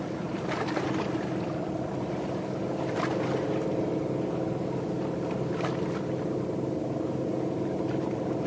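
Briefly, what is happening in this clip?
A vessel's engine droning steadily.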